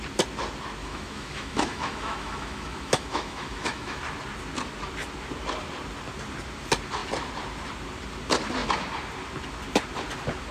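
A tennis rally: sharp pops of rackets striking the ball and the ball bouncing, roughly one every second, starting with a serve. Loud near-court hits alternate with fainter far-court ones, echoing under the court's air dome.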